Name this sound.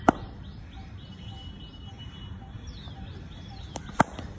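cricket bat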